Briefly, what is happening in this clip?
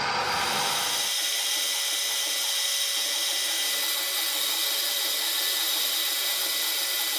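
Weipert WG 425 metal lathe running while a boring bar cuts the bore of a metal bearing housing: a steady machine whine with cutting noise.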